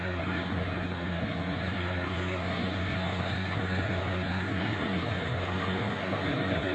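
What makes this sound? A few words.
excavator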